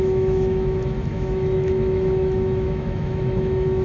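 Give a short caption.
Cabin noise of an Airbus A321neo taxiing after landing: a steady low rumble of the idling engines.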